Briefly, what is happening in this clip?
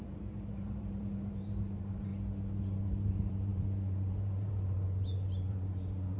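A steady low mechanical hum, like a motor or engine running, that grows slightly louder, with a few faint bird chirps.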